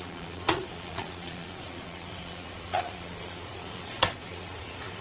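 A metal ladle clinking against a large metal serving pan as broth is dished out: a handful of sharp clinks a second or two apart, over a steady low hum.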